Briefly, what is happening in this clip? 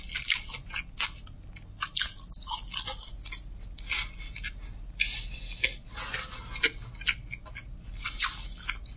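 Close-miked eating sounds: fingers picking through and mixing boneless chicken biryani in a paper takeaway box, with chewing, heard as irregular sharp crackles and clicks.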